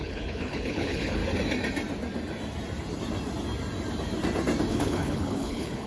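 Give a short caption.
Freight train of tank cars and hopper cars passing close by at speed: steel wheels rumbling and clacking over the rail joints in quick runs, the noise swelling and easing as the cars go by.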